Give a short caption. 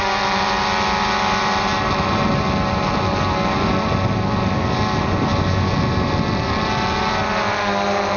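DJI Phantom FC40 quadcopter's motors and propellers whining, heard loud and close from the camera on the drone itself.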